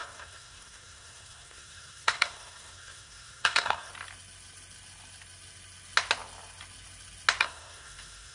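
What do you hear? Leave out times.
Lego Great Ball Contraption pump module running: the small electric motor and gear train whirr steadily while balls are pushed up the column one at a time.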